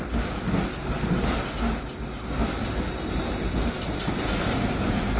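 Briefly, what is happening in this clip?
Tram running along its line, heard from inside the empty car.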